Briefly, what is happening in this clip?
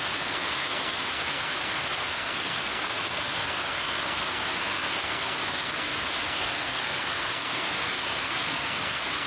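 Small tiered waterfall: water spilling over rock ledges and splashing onto the rocks below in a steady, hissing rush that holds even throughout.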